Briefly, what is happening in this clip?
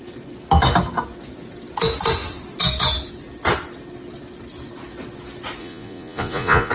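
Spoon and spatula clinking and scraping against a stainless steel mixing bowl and a jar as dry ingredients are measured in. Quick clinks come first.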